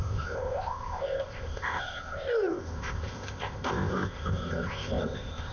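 Puppies whining and whimpering: a few high, sliding whines, the longest falling in pitch about two seconds in, over a steady low hum.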